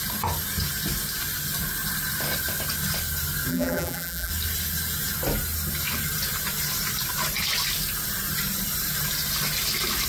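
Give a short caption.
Kitchen tap running faintly into a sink, with a handful of short, sharp knocks scattered through.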